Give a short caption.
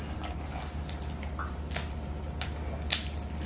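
Boiled crawfish being peeled by hand: shells cracking and snapping with wet squishing, a few sharp cracks.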